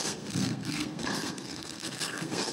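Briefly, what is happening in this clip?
Onions being peeled and prepared by hand: papery skins crinkling and tearing in irregular bursts.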